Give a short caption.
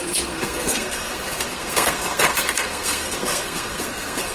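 Steel lifting chain clinking and rattling against itself and the engine as it is looped and hooked around the engine block, in irregular clusters of short metallic clinks.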